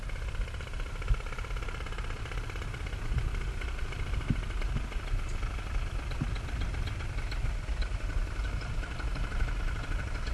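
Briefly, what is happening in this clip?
Wind buffeting the microphone in an open field.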